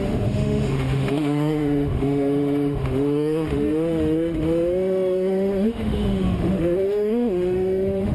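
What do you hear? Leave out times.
Kawasaki KX85 two-stroke single-cylinder engine racing hard, its pitch climbing and dropping again and again as the throttle is opened and shut through the track's straights and turns.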